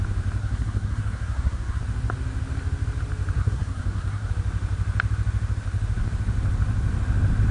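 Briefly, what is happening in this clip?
Honda CB500's parallel-twin engine running at low revs while the motorcycle rides slowly, a steady low rumble picked up by a camera mounted on the bike.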